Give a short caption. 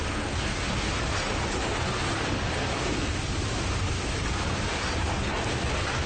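Loaded coal hopper cars rolling past in a steady low rumble with occasional sharp wheel clicks, over the hiss of the coal sprayer's spray falling onto the loads.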